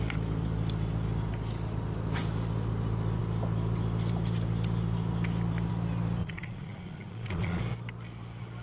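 A motor running steadily with a low hum, which drops away about six and a half seconds in and comes back briefly near the end, with a few sharp clicks scattered over it.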